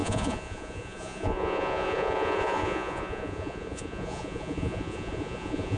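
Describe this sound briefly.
Diesel locomotive air horn of an approaching CSX freight train sounding for a grade crossing.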